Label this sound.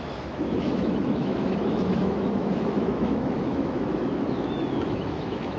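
wind noise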